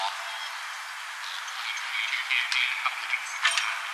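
Distant, indistinct voices over a steady outdoor background hiss, with a short cluster of sharp clicks near the end.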